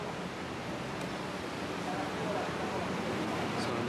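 Steady outdoor street ambience picked up by a camera's built-in microphone while walking: a constant rushing noise with faint voices of passers-by.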